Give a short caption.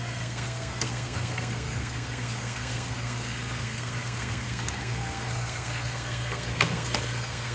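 Fish, onions and green peppers sizzling steadily in a frying pan, under a steady low hum.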